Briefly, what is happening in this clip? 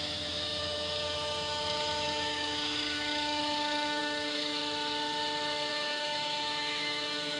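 Electric radio-controlled helicopter on Align T-Rex 700 DFC mechanics flying: a steady whine from the electric motor and drivetrain over the whoosh of the spinning rotor blades, holding an even pitch as it lifts off and climbs away.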